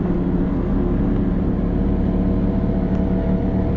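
Motorcycle engine running at steady revs while riding along, its pitch holding flat, over a steady rush of wind and road noise.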